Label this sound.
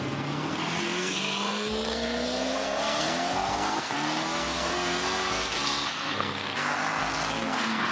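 car engine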